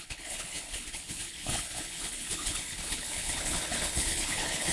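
Two cats eating tuna from bowls: faint, irregular chewing and smacking clicks.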